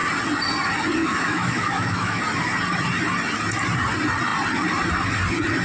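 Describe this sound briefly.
Steady background hiss, even throughout, with no distinct clicks or tones.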